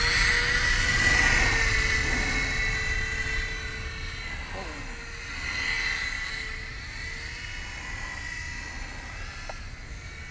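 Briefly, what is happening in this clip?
The small brushless electric motor and propeller of a FlyZone PlayMate micro RC airplane, whining high as it flies past overhead.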